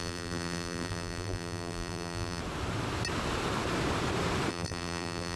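Gentle surf and wind along a calm sea shore, a soft steady wash. Two short, sharp clicks cut through it, about three seconds in and again a second and a half later.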